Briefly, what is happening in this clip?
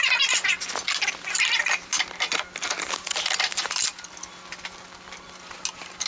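Steel dado blade chippers, arbor washer and nut clinking and scraping against each other and the table saw's cast-iron top as a stacked dado set is taken apart and rebuilt on the saw arbor. The clatter comes in quick, irregular strokes.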